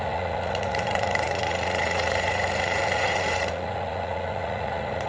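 Electric bench grinder running with its motor humming steadily while a steel steering cardan-joint shaft is pressed against the grinding wheel, giving a continuous grinding hiss. The hiss thins out a little past halfway as the pressure on the wheel changes.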